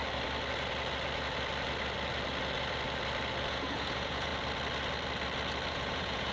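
John Deere 2038R compact tractor's three-cylinder diesel engine idling steadily.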